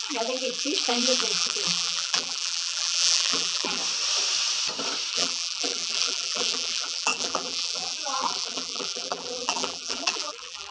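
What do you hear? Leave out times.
Drumstick leaves frying and sizzling in a kadai, stirred with a perforated metal ladle that scrapes and taps against the pan.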